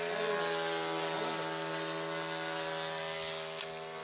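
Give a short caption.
Engine and propeller of a radio-controlled DH.60 Moth biplane floatplane model running steadily in flight overhead, a single buzzing tone with many overtones and an even pitch that grows slightly fainter after the midpoint.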